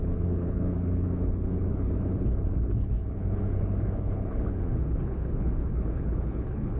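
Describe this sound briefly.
A car driving, heard from inside the cabin: a steady low engine and road rumble.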